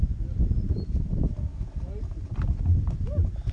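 Irregular hollow knocking and rattling of loose wooden bridge planks as a bicycle is moved across them on foot, with faint voices in the background.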